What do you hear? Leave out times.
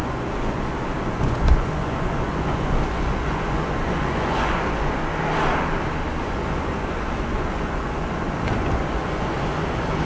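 Car driving along a road: steady engine hum and tyre rumble.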